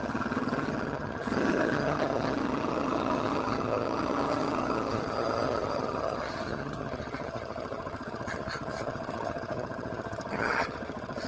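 Dual-sport motorcycle engine running at low speed on a dirt trail, heard from the rider's helmet. The throttle opens about one and a half seconds in, then eases back to a quieter steady run for the rest of the stretch.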